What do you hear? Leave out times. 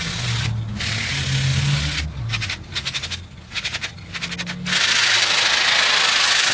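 Wooden boards and pieces being handled on a wooden workbench, rubbing and scraping against the wood surface in stretches broken by short pauses.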